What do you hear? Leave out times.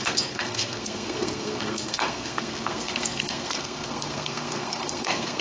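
A puppy eating from a food bowl: irregular clicks and clinks as her collar tags knock against the bowl, along with her eating noises.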